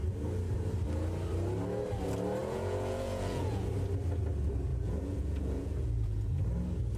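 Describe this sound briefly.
Truck engines revving hard under load in repeated surges, heard from inside a cab.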